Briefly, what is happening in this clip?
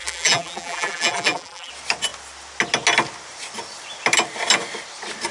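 Irregular metallic clicks and scraping as a red hose-end fitting clamped in a bench vise is threaded together by hand onto braided stainless hose.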